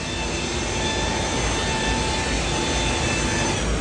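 Electric polisher running with a foam pad on a painted panel: a steady motor whine over the hiss of the pad rubbing the paint. One of the whine's tones fades out near the end.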